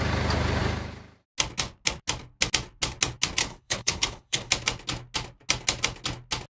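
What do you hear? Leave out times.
A car engine starts with a choppy burst.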